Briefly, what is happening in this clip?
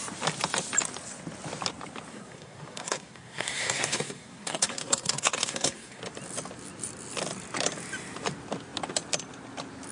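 Spinning reel cranked and clicking as a hooked fish is played, with surges of splashing water against a small boat.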